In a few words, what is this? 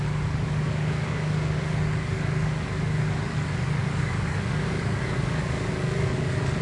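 engine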